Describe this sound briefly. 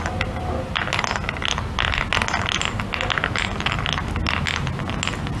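Marble rolling down a wooden block marble run, clacking and knocking against the wooden blocks as it drops through the holes and channels.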